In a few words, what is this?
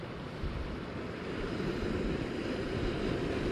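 surf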